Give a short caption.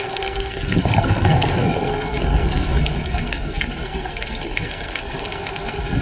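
Underwater sound of a scuba diver breathing through a regulator.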